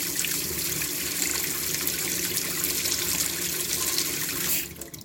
Sound effects > Objects / House appliances
WATRPlmb-Samsung Galaxy Smartphone, CU Sink Turn On, Run, Off, Drain Nicholas Judy TDC
A sink turn on, run, off and drain. Recorded at Cold Harbor Family Medicine.